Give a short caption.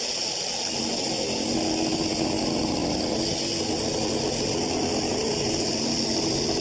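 Reciprocating saw running steadily as it cuts the exhaust vent opening through the house wall's sheathing.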